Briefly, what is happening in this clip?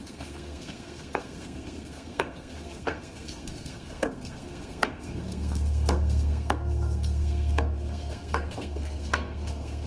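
Cleaver chopping through raw chicken pieces on a wooden chopping board.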